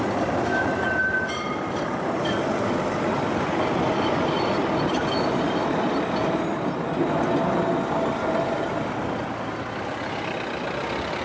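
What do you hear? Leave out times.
Electric street tram passing close by.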